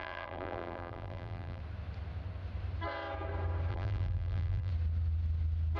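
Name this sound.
diesel train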